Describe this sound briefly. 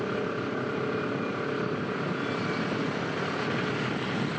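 Motorcycle riding along a city road.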